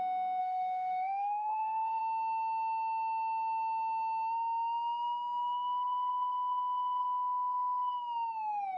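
Audio test tone from an HP 652A test oscillator played through a small amplified speaker, its frequency swept by hand. A steady tone that steps up about a second in, climbs slowly to around 1 kHz and holds, then glides back down near the end.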